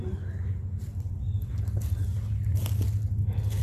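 Scattered light crackles and ticks of dry fallen leaves, as of feet shifting in the leaf litter, over a steady low rumble.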